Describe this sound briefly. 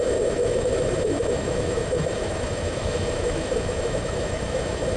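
Scuba regulator exhaust bubbles, recorded underwater.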